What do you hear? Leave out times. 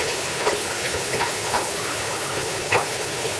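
Onions, curry spice and tomato paste sizzling in oil in a stainless steel sauté pan, a steady hiss, while a wooden spoon stirs them, with a few light knocks and scrapes of the spoon against the pan.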